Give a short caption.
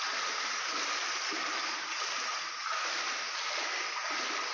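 Knee-deep floodwater sloshing and splashing around the legs of someone wading through a flooded house, a rush of water with each step.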